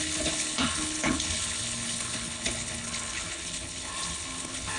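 Chopped garlic sizzling in hot oil in a kadhai as a metal spatula stirs it. A few sharp clicks of the spatula against the pan come in the first three seconds over the steady hiss of the frying.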